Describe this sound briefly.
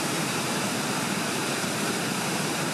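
Steady rush of whitewater from the Skookumchuck tidal rapids, running during a very large tidal exchange.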